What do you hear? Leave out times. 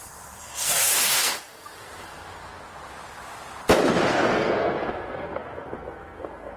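Black Cat ring rocket firing: a few sharp crackles.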